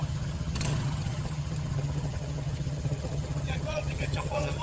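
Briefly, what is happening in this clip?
Trials motorcycle engine idling steadily close by, a low even running with no revving.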